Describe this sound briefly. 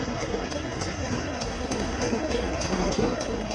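A brief horn blast just after a sudden cut.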